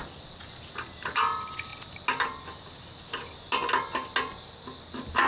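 Metal clinks and knocks of a hand wrench against a condenser fan blade's steel hub as the blade is worked loose from the motor shaft. There are about half a dozen strikes, each with a short ringing tone, and the loudest comes near the end.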